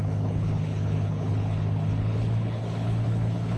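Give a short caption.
Car driving at a steady speed alongside a freight train, heard from inside the cabin: a steady low engine and road drone.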